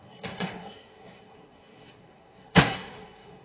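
Metal baking tray being slid onto an oven rack: light clinks of metal on the wire rack about half a second in, then a single loud metallic clank a little before three seconds in, with a short ringing tail.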